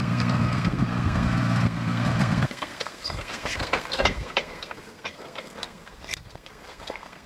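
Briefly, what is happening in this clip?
Ultralight trike's engine and propeller running.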